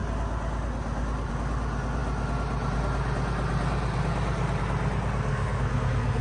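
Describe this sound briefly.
John Deere 830 Diesel pro stock pulling tractor's diesel engine idling steadily and loudly.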